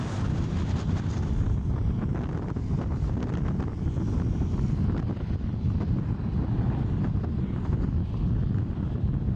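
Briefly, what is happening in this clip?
Wind buffeting the microphone of a phone carried on a moving motorcycle: a loud, steady rumbling rush that covers the sound of the ride.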